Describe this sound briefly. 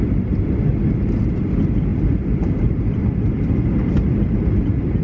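Cabin noise inside a Boeing 737-800 descending on approach: the steady, low rumble of its CFM56 engines and the airflow over the fuselage, even and unbroken throughout.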